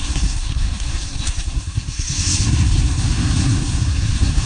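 Royal Enfield single-cylinder motorcycle engine running at low speed while riding, with a slight dip about two seconds in before it settles into a steadier note.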